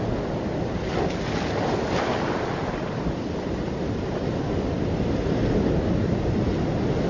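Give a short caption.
Sea waves surging and washing against a stone breakwater and rocks, with wind buffeting the microphone.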